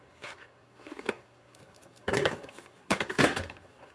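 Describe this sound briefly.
Hands and a pry tool working a plastic laptop case apart: irregular clicks, taps and knocks, with a few louder scraping bursts as the tool is run along the case seams. Tools are picked up and the laptop is turned over on the bench.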